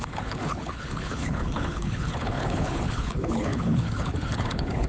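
Baitcasting reel being wound to bring in a hooked fish, a run of clicks over a steady low rumble.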